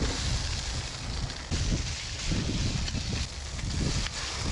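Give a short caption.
Wind buffeting the microphone with a low rumble, over food sizzling in a frying pan on a portable stove. The high sizzling hiss starts and stops abruptly several times.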